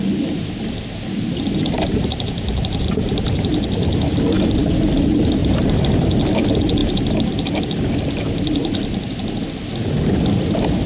Maribor, Slovenia - one square meter: reed and cable
a dead reed and a heavy, rusted iron cable, both originating on the shore but with ends below the surface of the water. the reed vibrates in the wind like an aeolian harp. recorded with contact microphones. all recordings on this spot were made within a few square meters' radius.